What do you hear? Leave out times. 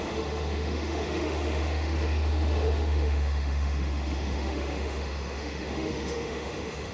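Passenger train passing close by behind a CRRC QSY diesel-electric locomotive, whose engine is very quiet.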